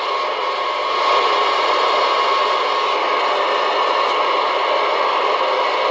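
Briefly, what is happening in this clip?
Galaxy Pluto CB radio hissing with receiver static from its speaker, a thin steady whistle running through the noise.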